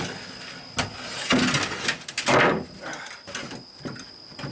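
Plywood deck panel scraping and knocking against the fiberglass boat hull as it is lowered and shifted into place, with a sharp knock about a second in and the loudest scraping in the middle. Crickets chirp steadily in the background.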